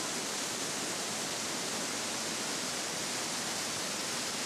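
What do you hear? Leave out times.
Waterfall cascading over mossy rock ledges: a steady, even rush of falling water that does not change.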